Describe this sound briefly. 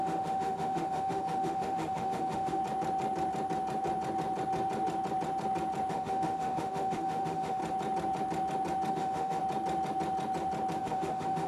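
CNY computerized household embroidery machine stitching a test design, running steadily with a constant motor whine. It is a quality test after repair of a system error, and it runs smoothly.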